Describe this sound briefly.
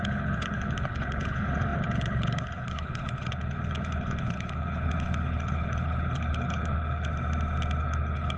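Motorcycle engine running at cruising speed with wind and road noise, heard from the rider's seat behind the windscreen.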